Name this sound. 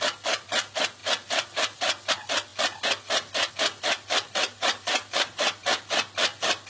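scraping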